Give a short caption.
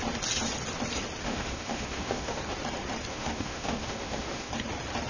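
Light rain pattering steadily on the garden.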